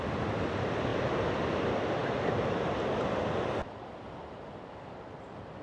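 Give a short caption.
Small waves breaking and washing up on a sandy beach, with wind on the microphone.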